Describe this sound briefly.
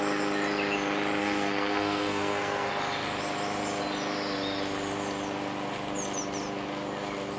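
Lawn mower engine running at a steady speed, growing slightly fainter as it moves away, with birds chirping.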